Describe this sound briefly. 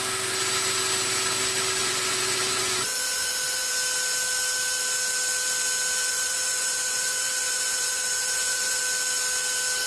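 A 900 kV 3536 brushless outrunner motor spins an 8x6 three-blade propeller at a steady part throttle, making a continuous whine with several steady tones over a rush of air.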